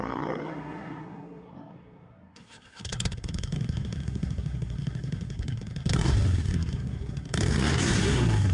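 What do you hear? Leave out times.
Harley-Davidson big-twin V-twin engine fitted with aftermarket slip-on mufflers: Bassani 3" Firepower for most of the clip.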